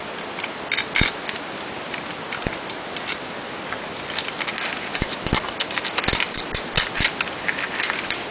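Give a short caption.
Irregular small clicks, taps and light metallic knocks of an ignition coil, its bracket and wires being handled and fitted beside a small engine's flywheel by gloved hands.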